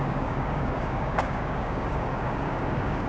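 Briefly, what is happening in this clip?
Steady low rumble of distant city traffic.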